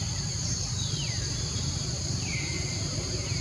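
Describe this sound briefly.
Forest ambience: a steady high insect drone.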